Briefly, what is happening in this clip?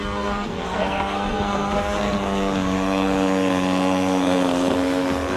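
Single-cylinder two-stroke gas engine (DA-60) of a large radio-control aerobatic plane buzzing overhead, its pitch shifting with throttle and manoeuvres.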